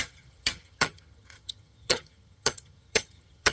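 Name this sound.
knocking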